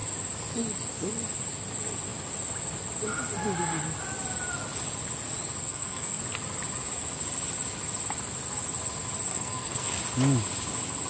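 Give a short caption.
Steady high-pitched drone of insects, crickets or similar.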